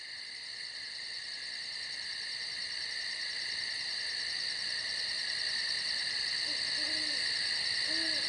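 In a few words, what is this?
insects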